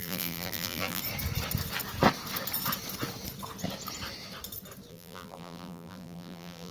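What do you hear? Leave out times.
An American Staffordshire terrier and a border collie puppy playing rough on grass: scuffling, rustling and dog play sounds.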